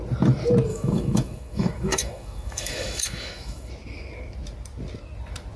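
A few scattered sharp clicks and taps of hand tools on the pedal-box nuts and bracket as the nuts are pinched up. The sharpest click comes a little after two and a half seconds in.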